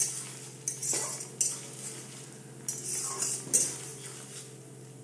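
Metal spatula scraping and clinking against a metal kadai while stirring onion, ginger and green chilli frying in oil, a few strokes about a second apart.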